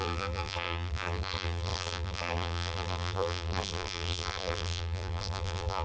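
Ratchet wrench with a socket extension clicking in quick runs as it loosens and backs out the spark plug of a Predator small engine, with small metal knocks between the runs.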